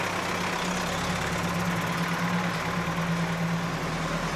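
Engine of a small gas-cylinder delivery truck running steadily as it drives off down the street, a constant low hum.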